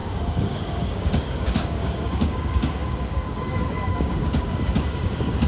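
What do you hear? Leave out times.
Passenger coaches of an Indian Railways express train rolling steadily past, a low rumble with the clickety-clack of wheels over rail joints.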